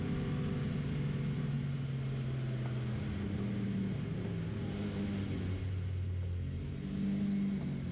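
Alfa Romeo Giulia TZ's twin-cam four-cylinder engine at racing speed, heard from inside the cockpit. Its note drops about three seconds in, stays lower for several seconds, then climbs again near the end as it accelerates.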